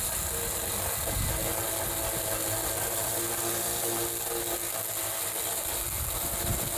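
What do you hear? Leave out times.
Milwaukee M12 Fuel Hatchet brushless battery pruning saw, fitted with a 14-inch Oregon bar and chain, running steadily under load as the chain cuts down through a weathered 2x6 board.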